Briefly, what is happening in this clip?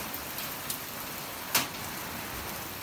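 Heavy rain falling steadily in a thunderstorm, a dense even hiss with scattered sharp taps of drops striking a nearby surface.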